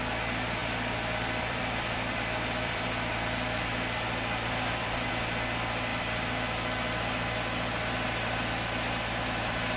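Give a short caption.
Engine idling steadily, a constant low hum with no change in speed, most likely the line crew's truck left running at the work site.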